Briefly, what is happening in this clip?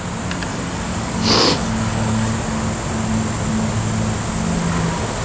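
MLW FPA-4 diesel locomotive's ALCO 251 prime mover running at low throttle, a steady low hum as the train rolls slowly up to the crossing.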